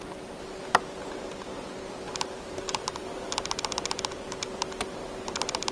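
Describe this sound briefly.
Technics SL-5 linear-tracking turntable's tonearm mechanism clicking lightly and irregularly in short clusters after Stop is pressed, over a faint steady hum.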